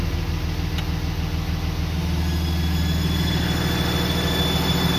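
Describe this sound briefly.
6.7L Cummins inline-six turbodiesel idling steadily with its exhaust brake switched on, with a thin high squeal from the exhaust brake over the engine note.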